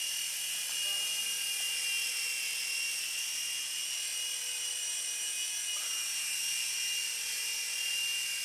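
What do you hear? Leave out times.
Small electric motors and rotors of a Gen-X micro RC toy helicopter in flight, giving a steady high-pitched whine that wavers slightly in pitch as the throttle changes.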